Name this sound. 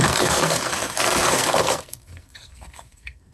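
packaging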